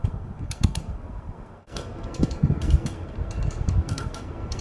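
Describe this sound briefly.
A ratchet clicking in quick short runs, with some creaking, while the mast is hauled aboard on a rope rig.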